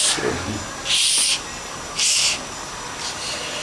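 Pen scratching across a card in three short strokes about a second apart, as a letter is written.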